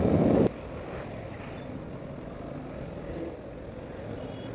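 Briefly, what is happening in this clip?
Riding noise on a moving Yamaha FZS V3 motorcycle: wind rushing over the rider's camera microphone, with traffic around.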